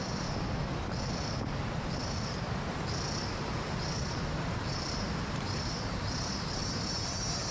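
Cicada calling: a high-pitched buzz in pulses about once a second, coming quicker toward the end and running together into one continuous buzz.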